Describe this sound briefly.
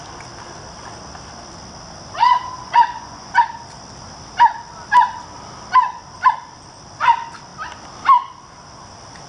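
A dog barking.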